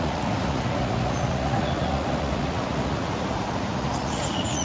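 Steady outdoor background noise, a low rumble and hiss like distant traffic, with a few brief high squeaks near the end.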